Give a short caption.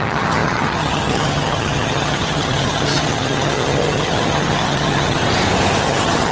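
Steady street traffic noise.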